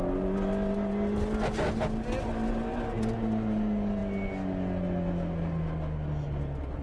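Citroën Saxo A6 rally car's engine heard from inside the cabin, pulling with the revs rising, a few short knocks about two seconds in, then the revs falling slowly as the car slows.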